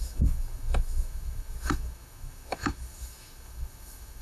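Computer mouse clicking: about five short, sharp clicks spread over a few seconds, two of them close together near the end.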